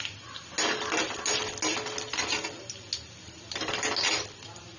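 Slotted metal spatula scraping and clinking against a metal kadai, stirring whole spices in a little hot oil, in a run of separate short strokes.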